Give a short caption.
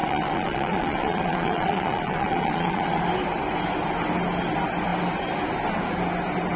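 MTR Tsuen Wan line M-Train running between stations, heard from inside the car: a steady, loud running noise of wheels on rail with a constant low hum underneath.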